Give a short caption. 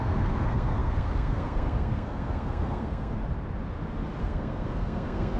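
Car driving along a road.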